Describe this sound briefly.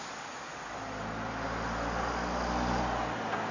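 Diesel buses driving past, their engines running.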